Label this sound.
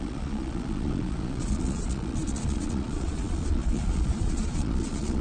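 airbrush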